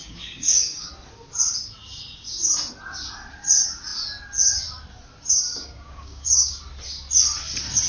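A small bird chirping over and over, a short high chirp about every second.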